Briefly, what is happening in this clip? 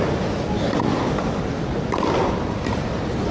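Tennis ball struck by rackets in a serve-and-volley point.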